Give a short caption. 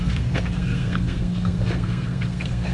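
Chewing with small scattered clicks of a plastic fork against a styrofoam takeout container, over a steady low hum.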